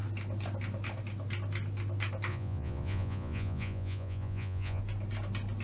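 Commodore 128 keyboard keys being pressed one at a time along each row in a keyboard test, giving a string of irregular clicks about three or four a second over a steady low hum.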